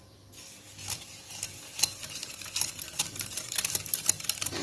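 Stainless steel wire whisk stirring flour into a wet batter in a glass bowl, its wires clicking and tapping against the glass. The taps grow faster and more frequent toward the end.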